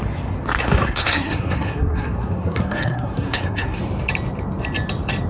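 Adjustable wrench and the steel tripod's bolt and clamp clicking and clinking as the wrench is fitted and worked on the bolt: a scatter of small metal taps, several close together about half a second in.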